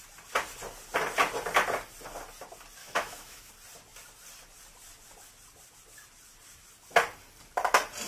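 Whiteboard eraser rubbing across a whiteboard in several short wiping strokes, with a sharp knock about six and a half seconds in and a few more strokes near the end.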